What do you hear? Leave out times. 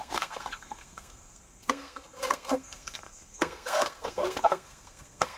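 Traditional Sarawak parang chopping into old, hard bamboo.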